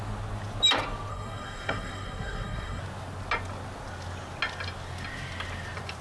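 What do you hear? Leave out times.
Ferris zero-turn mower engine.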